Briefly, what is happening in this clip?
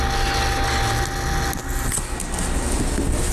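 A few separate keystrokes on a computer keyboard, sharp single clicks over a steady low room hum.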